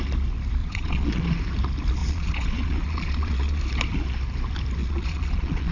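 Water splashing and lapping along the hull of a Lifetime Payette 116 kayak as it is paddled across choppy water, with scattered small splashes and drips. A steady low rumble runs underneath.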